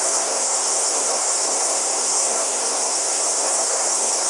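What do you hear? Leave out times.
Loud, steady, high-pitched chorus of cicadas over the even rush of a shallow flowing river.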